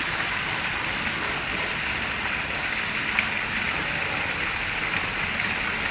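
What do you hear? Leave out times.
A chorus of cicadas: a steady, high-pitched hissing drone that holds on without a break.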